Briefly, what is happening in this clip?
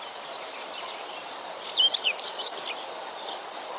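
Birds chirping and calling outdoors.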